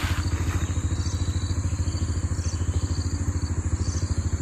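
A vehicle engine idling steadily: a low, even pulsing throughout. Insects buzz faintly and steadily above it.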